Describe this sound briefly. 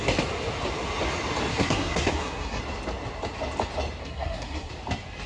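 Passenger express train's coaches running past close by at speed, wheels clattering over the rail joints with many sharp knocks.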